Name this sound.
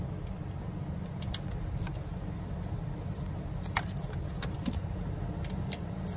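hand tools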